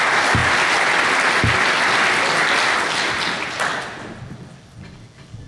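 Audience applauding in a hall, fading away about four seconds in, with two dull knocks about a second apart near the start.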